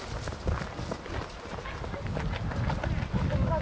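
Several children's running footsteps on grass, a quick irregular patter of soft thuds.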